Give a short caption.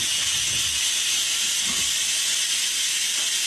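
Electric pressure rice cooker venting steam.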